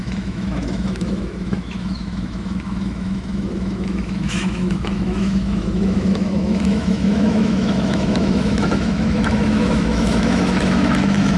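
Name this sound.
tractor engine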